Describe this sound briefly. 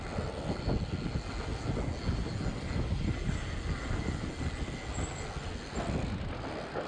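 Fat bike riding over packed snow on a singletrack, heard through a handlebar-mounted camera: a continuous low rumble from the wide tyres and frame, with many small irregular knocks and rattles from the bumps.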